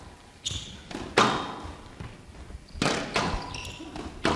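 Squash ball being struck by rackets and hitting the court walls during a fast rally: about five sharp, hollow smacks at uneven intervals.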